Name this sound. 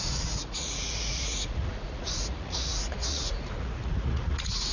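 spray can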